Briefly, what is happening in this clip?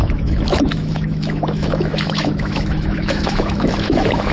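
Stand-up paddleboard being paddled: water splashing and lapping at the board, with a few sharp knocks and a steady low hum underneath.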